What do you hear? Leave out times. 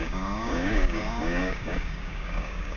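Off-road dirt bike engine revving up and down over and over as the throttle is opened and closed, with a deep rumble underneath and a couple of sharp knocks.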